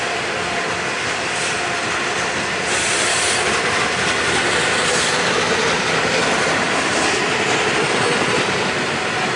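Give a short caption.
A long rake of coal hopper wagons rolling past, their steel wheels rumbling and clattering over the rails and points.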